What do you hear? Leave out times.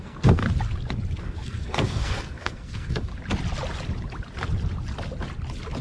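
Wind blowing on the microphone, with choppy sea water slapping against a kayak's hull in irregular knocks and splashes.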